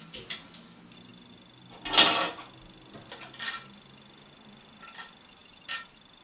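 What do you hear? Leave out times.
Hard plastic clicking and knocking as a toilet cistern lid and its flush push-button part are handled.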